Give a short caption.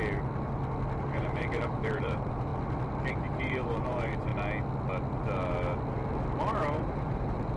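Steady low drone of a semi truck's engine and road noise heard inside the moving cab. A man's voice is heard in short snatches over it.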